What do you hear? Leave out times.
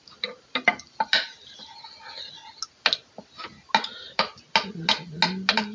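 Wooden spoon knocking against the slow cooker's stoneware insert while stirring a thick milky broth: a run of sharp, irregular clicks.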